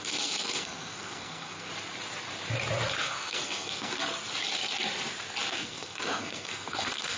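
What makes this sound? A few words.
clam shells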